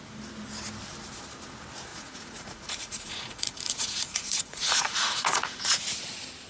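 Paper pages of a picture book being handled and turned: a run of crisp rustles, scrapes and small clicks, loudest about five and a half seconds in as the page flips over.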